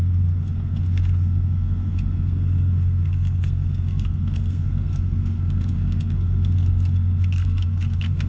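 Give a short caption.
A parked semi truck's diesel engine idling with a steady low drone.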